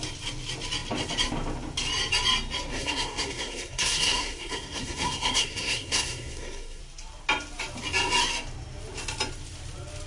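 A steel spatula scrapes and clinks against a cast-iron dosa tawa as it slides under small pullattu dosas to lift and turn them. Light sizzling of the batter frying in oil runs underneath.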